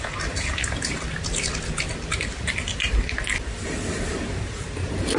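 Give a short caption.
Pomeranian chewing and licking its lips, making small wet smacking and clicking mouth sounds as its tongue works dry pancake crumbs out of its mouth.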